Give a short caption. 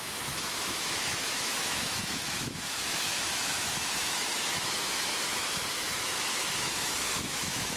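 Steady rushing roar of the Kayoufeng Waterfall close by, with wind buffeting the microphone in uneven gusts.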